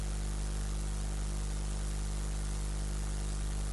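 Steady low electrical hum with faint hiss: the background noise of the recording microphone and computer setup.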